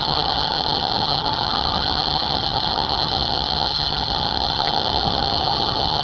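Steady outdoor rainforest ambience: an even, unbroken hiss with a thin high band on top and no distinct events.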